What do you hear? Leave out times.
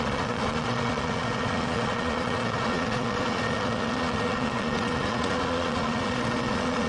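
Boom truck's engine running steadily, with a steady whine over it, as the crane winch hauls the tower upright.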